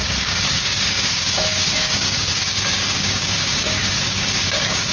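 Sliced hare and red onion sizzling in a hot cast iron wok over a gas flame, stirred and tossed continuously, with a utensil scraping and clicking against the pan a few times.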